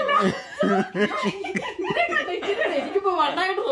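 Women talking excitedly and laughing.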